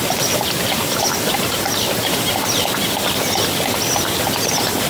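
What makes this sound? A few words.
dog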